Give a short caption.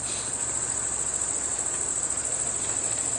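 Steady, high-pitched drone of insects.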